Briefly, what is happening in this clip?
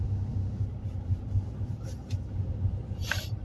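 Steady low rumble of a car driving.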